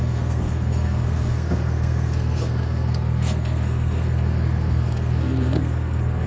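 Steady low drone of a running motor, with a few faint clicks from dogs eating out of a dish.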